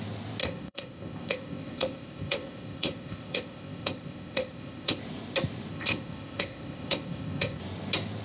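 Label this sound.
clock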